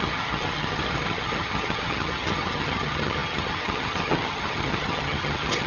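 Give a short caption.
A truck engine idling steadily, with about eight sharp knocks at irregular intervals as oil palm fruit bunches are thrown up into the truck's wooden bed.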